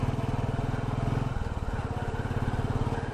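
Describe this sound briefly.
Royal Enfield Classic's single-cylinder engine running while riding, a steady rapid firing beat heard from the rider's seat.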